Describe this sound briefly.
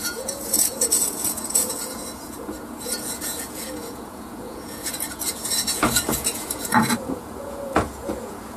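Rusty antique hand tools, among them a geared hand drill, being handled and set down on a wooden bench.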